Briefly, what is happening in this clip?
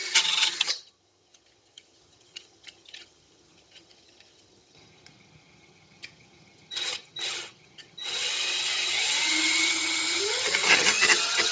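Metabo cordless drill boring through a plastic dishwasher door-latch part held in a vise.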